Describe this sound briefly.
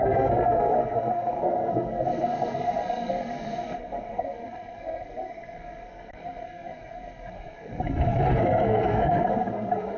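Scuba diver breathing through a regulator underwater.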